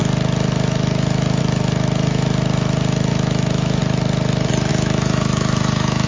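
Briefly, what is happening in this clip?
1951 Briggs & Stratton 6B-SF single-cylinder four-stroke engine running steadily, its governed speed brought down by moving the governor spring to the next, lower-tension hole.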